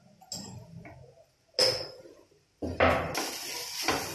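A spatula clinks once against a non-stick frying pan, then scrapes and stirs chopped vegetables in it in several strokes from about three seconds in.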